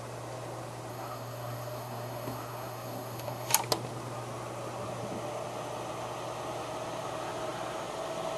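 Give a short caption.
Nismile oscillating desk tower fan running at a raised speed setting: a steady whir of air with a low hum, gradually getting a little louder.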